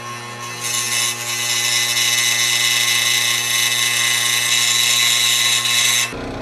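Scroll saw running and cutting quarter-inch plywood, a steady machine sound that grows louder about half a second in as the blade works through the wood. It cuts off suddenly about five and a half seconds in.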